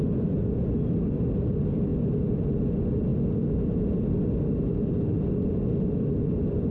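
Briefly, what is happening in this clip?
Cabin noise of a Boeing 737-200 in flight: the steady drone of its Pratt & Whitney JT8D turbofan engines and rushing air, heard inside the cabin. A steady low hum sits in the noise, with a faint high whine above it.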